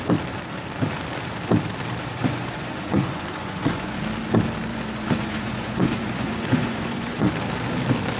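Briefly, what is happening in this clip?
Heavy rain pattering on a car's windshield and body, heard from inside the car.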